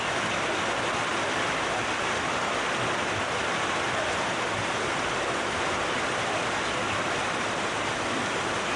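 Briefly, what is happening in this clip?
Heavy rain: a steady, even hiss of a downpour on roofs and pavement, with water streaming off the edge of a roof overhang.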